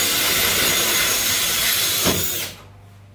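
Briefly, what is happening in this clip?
Power drill boring holes through the hollow roof-support strut of an EZ-GO golf cart.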